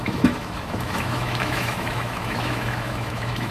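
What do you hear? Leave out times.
Chicken in black-pepper gravy sizzling and bubbling in a frying pan on a gas stove: a steady hiss.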